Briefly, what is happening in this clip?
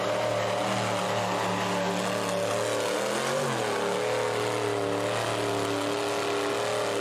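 Rock bouncer buggy's engine revving hard while it climbs over rocks, the pitch repeatedly rising and falling.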